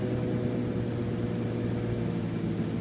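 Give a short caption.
The Beechcraft 58 Baron's twin piston engines drone steadily, heard from inside the cockpit.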